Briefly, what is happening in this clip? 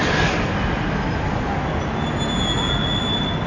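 Outdoor city traffic noise: a steady rumble of passing vehicles.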